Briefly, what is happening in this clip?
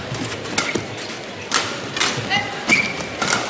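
Rackets striking a feather shuttlecock in a fast badminton rally.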